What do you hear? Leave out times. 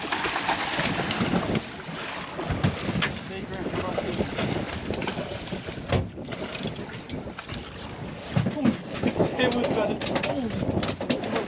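Wind and water noise on an open fishing boat while several anglers reel in fish, with clicks and knocks from rods and reels.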